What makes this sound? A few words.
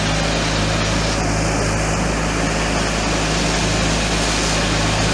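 truck engine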